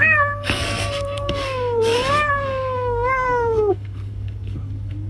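A cat giving one long, drawn-out meow of about four seconds. The pitch wavers, then falls and stops abruptly. A faint short mew follows near the end.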